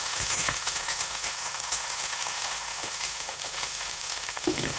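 An egg frying in oil in a nonstick pan, sizzling steadily with frequent small crackles and pops.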